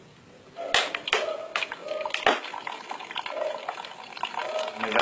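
Water filtered through a Care Plus portable water filter trickling and dripping into an empty plastic bottle, with scattered sharp clicks and a loud burst of plastic crackling near the end.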